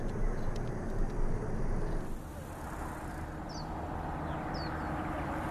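From about two seconds in, a minivan approaches on the road, its engine and tyre noise slowly growing louder. Small birds chirp briefly a few times over it.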